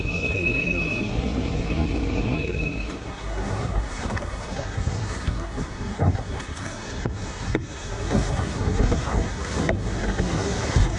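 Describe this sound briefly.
Kayak running down a river riffle: water rushing and splashing around the hull and paddle, with wind buffeting the microphone.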